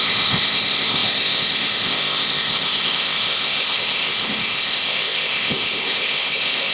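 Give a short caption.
Steady, loud hiss of steam from an LSWR M7 class 0-4-4 tank locomotive.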